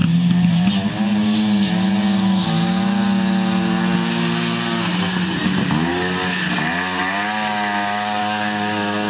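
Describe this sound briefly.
Small, high-revving engines of off-road racing buggies running hard on a dirt track.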